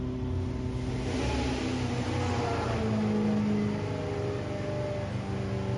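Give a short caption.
Mopar 340 small-block V8 with Airflow Research aluminium heads running on an engine dyno as it warms up after its first start.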